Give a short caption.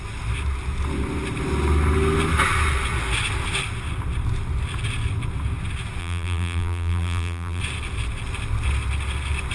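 Steady low wind and road rumble on an action camera mounted outside a moving car.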